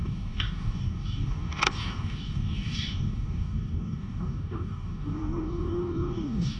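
A cat's low, drawn-out warning yowl, held steady for about a second and a half and then sliding down in pitch: a threat call between two stray cats facing off. A sharp click comes about one and a half seconds in.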